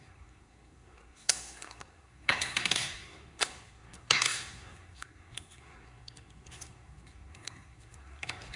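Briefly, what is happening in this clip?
Clear slime squeezed and pulled apart by hand, giving sharp sticky clicks and pops in several short bursts with quiet stretches between.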